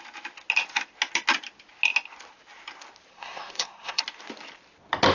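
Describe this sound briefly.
Hands fitting parts on a motorcycle frame: scattered clicks, knocks and scraping, with a few sharp clacks.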